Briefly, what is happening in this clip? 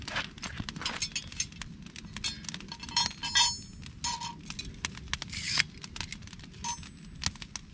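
Wood campfire crackling with irregular pops, while steel tools clink and canvas rustles as they are handled.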